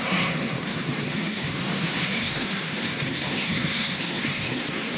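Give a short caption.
Steady road noise inside a moving car: engine and tyres running evenly.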